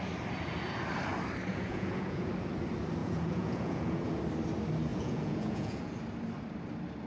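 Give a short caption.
Road traffic noise with a heavy truck engine running at slow speed.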